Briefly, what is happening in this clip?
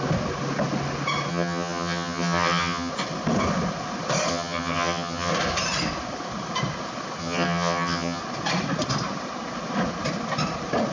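Steel tie-down chains clanking and rattling against a truck's steel deck as an excavator is chained down, with many irregular sharp metallic knocks.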